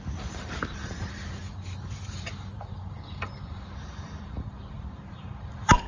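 40MAX 40mm pneumatic launcher firing a foam grenade: a single loud, sharp pop about five and a half seconds in, followed about half a second later by a second, smaller sharp knock, over a faint low hum.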